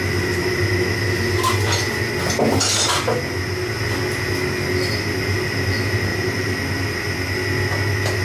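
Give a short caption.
Scattered sharp clicks and knocks of hard plastic and metal air-conditioner parts being handled and set down.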